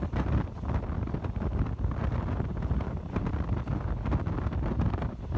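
Wind buffeting the microphone at the open window of a moving train, over the low rumble of the train running along the track.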